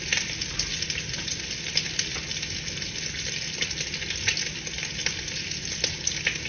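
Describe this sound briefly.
Rain pattering on a window: a steady fine hiss of drops tapping the glass.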